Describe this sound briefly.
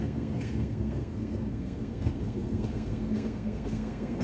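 Indian Railways passenger train running just after pulling out of a station, heard from an open coach doorway: a steady rumble of the coaches with a low hum, and a few sharp clacks of the wheels over the rails.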